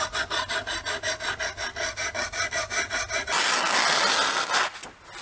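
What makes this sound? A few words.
knife sharpener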